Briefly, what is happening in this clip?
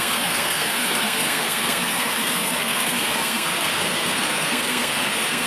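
Heavy rain pouring steadily, an even hiss of rain on the street and rooftops.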